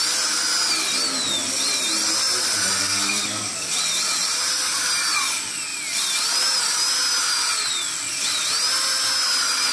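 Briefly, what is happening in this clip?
Electric hand drill boring a row of small holes into the edge of a willow cricket bat blade.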